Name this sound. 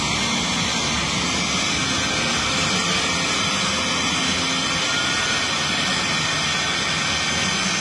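jet engine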